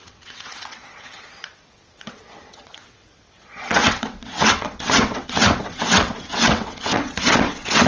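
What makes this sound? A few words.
knife chopping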